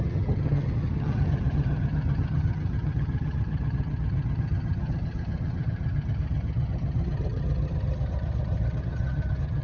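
Vehicle engine running steadily at low speed on a dirt track, a continuous low rumble.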